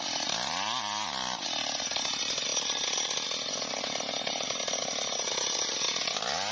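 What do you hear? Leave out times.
Two-stroke chainsaw cutting through a teak log. The engine is held high at full throttle through two long stretches of cutting.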